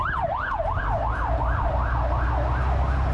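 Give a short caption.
Emergency-vehicle siren in a fast wail.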